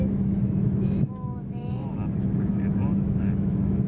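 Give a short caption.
Steady in-flight cabin drone of a Boeing 787 Dreamliner: a constant low hum under a rushing noise, with indistinct voices over it. The level dips briefly a few times.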